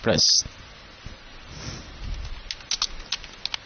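Computer keyboard typing: a quick run of about eight sharp key clicks in roughly a second, starting near the end.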